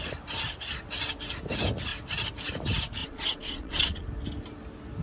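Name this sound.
pruning saw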